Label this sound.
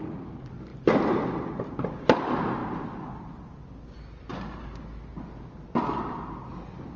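tennis ball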